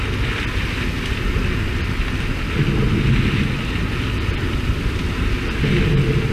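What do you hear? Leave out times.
Wind buffeting the microphone over the steady noise of a fishing boat and the hiss of water spray on the sea surface.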